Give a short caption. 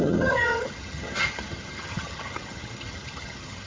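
Cats vocalising.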